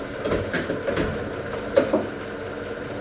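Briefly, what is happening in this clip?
Scattered knocks and clatter of someone rummaging in kitchen cupboards.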